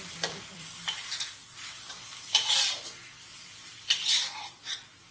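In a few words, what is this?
wok stir-frying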